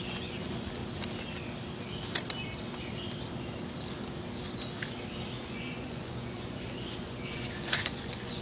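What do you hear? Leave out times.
Outdoor ambience over a faint steady hum.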